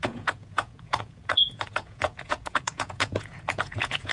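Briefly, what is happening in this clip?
Slime being poked, pressed and squeezed by hand, giving many rapid, irregular sharp clicks and pops.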